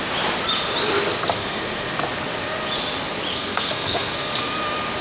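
Forest birds calling: short, high chirps about twice a second over a steady background hiss, with a few faint ticks.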